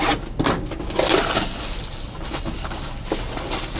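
Clear plastic shrink wrap being torn and peeled off a trading-card box: crinkling and tearing, loudest in the first second and a half, then quieter rustling as the wrap is pulled away.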